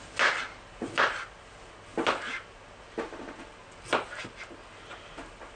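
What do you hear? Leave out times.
Kitchen knife slicing pre-packed beetroot on a plastic cutting board.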